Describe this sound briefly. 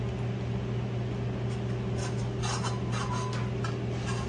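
Steady hum of an air conditioner running in a small garage.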